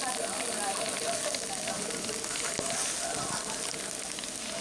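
Small propane-butane ceramic gas burner hissing steadily under a model 3-inch copper vertical boiler, with crackling and sizzling as the boiler raises steam. A single sharp click comes a little before three seconds in.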